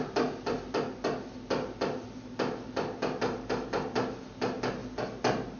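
A stylus tapping and scraping on a touchscreen display as a word is handwritten: a quick run of short knocks, about three a second, that stops about five and a half seconds in, over a faint steady hum.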